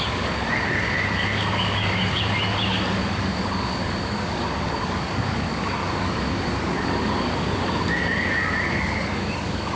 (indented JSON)
{
  "title": "545台灣南投縣埔里鎮桃米里 - In the woods",
  "date": "2016-04-19 06:31:00",
  "description": "In the woods, Bird sounds, Traffic Sound\nZoom H2n MS+XY",
  "latitude": "23.94",
  "longitude": "120.92",
  "altitude": "518",
  "timezone": "Asia/Taipei"
}